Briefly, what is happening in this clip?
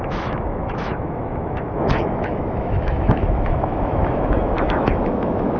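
Heavy tropical rain pouring steadily onto a concrete embankment, a dense hiss scattered with sharp ticks of single drops striking close by.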